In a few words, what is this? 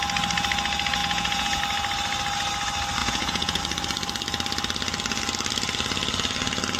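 boat engine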